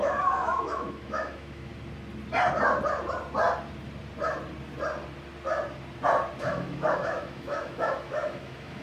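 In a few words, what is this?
dog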